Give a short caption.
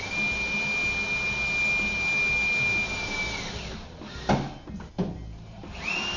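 Drill driving the microwave's mounting screws.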